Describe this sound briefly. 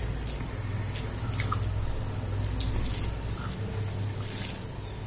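Hand mixing and squishing cooked rice with dal and greens on a steel plate: scattered soft wet squelches and small clicks, over a low steady hum.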